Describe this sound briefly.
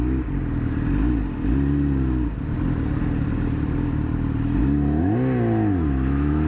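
Yamaha R6 inline-four sport-bike engine running under way at low speed, its revs repeatedly rising and falling with the throttle and gear changes.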